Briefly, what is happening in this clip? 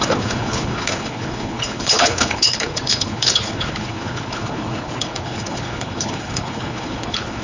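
Steel mounting bolts for a power steering pump clinking against each other and against metal as they are handled and fitted by hand.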